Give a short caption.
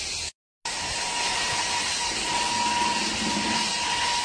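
A heavy dump truck's engine running steadily as it drives past.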